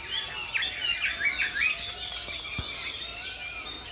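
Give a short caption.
Wild animal chorus: many birds chirping and calling over a continuous high-pitched pulsing chorus of frogs, with a few faint knocks.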